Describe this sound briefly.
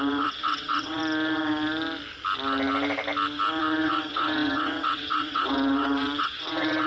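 Frogs croaking.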